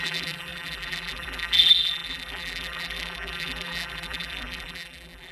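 Street traffic noise from passing vehicles, with a short horn toot about one and a half seconds in; the traffic noise eases off near the end.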